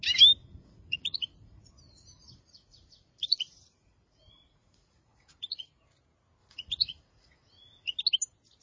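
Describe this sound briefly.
European goldfinch of the black-headed form calling.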